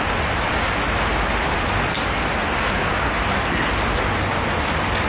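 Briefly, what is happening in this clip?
A steady, even hiss of background noise, like rain on a roof.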